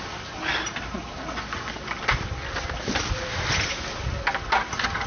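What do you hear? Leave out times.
Compost being dumped out of plastic buckets onto a pile: rustling, pouring soil with scattered knocks of the bucket.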